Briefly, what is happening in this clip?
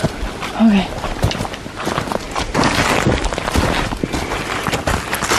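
Dry conifer twigs snapping as they are broken off by hand, in many sharp, separate cracks.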